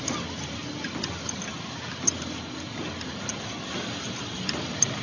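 Hex key clicking in the socket-head bolts of an excavator hydraulic cylinder's gland as they are turned: three light metallic clicks about two and a half seconds apart, over a steady low mechanical hum.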